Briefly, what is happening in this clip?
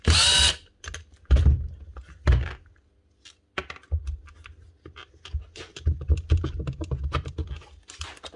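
Cordless drill-driver running in several short spurts as it backs out the screws of an impact driver's plastic housing.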